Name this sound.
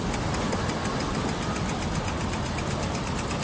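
model steam engine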